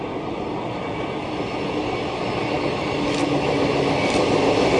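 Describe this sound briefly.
JR West 113 series electric train, two sets coupled, approaching and running past close by.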